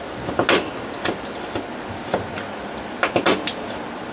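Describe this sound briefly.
Small styrene plastic pieces clicked down and tapped on a cutting mat, a few sharp clicks.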